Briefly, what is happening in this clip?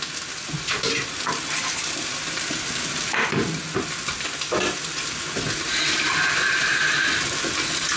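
Scattered clinks, taps and gritty rustling from handling washed rice, a wire-mesh strainer and an aluminium mess tin during cooking prep.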